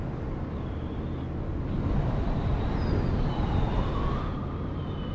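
Bushcat light sport aircraft's engine and propeller droning steadily in the cockpit on final approach, mixed with wind noise, with faint tones drifting slowly up and down in pitch.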